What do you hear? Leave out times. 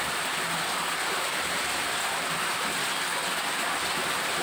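Artificial rock waterfall pouring into a koi pond: a steady rush and splash of falling water.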